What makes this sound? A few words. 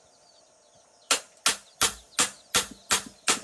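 chopping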